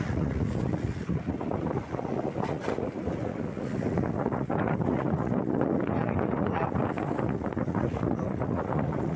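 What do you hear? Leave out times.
Motorized outrigger fishing boat under way: the engine's low running drone mixed with wind buffeting the microphone and scattered knocks on deck.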